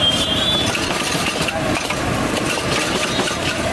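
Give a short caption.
Gas burners of a street-food stall running steadily under a large wok, with a metal spatula scraping the wok as noodles and manchurian are stir-fried.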